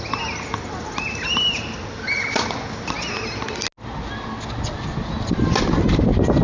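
Two sharp cracks of a tennis racket's strings striking the ball on the serve, about three seconds apart. The second is followed by a low, rustling noise that grows for about a second.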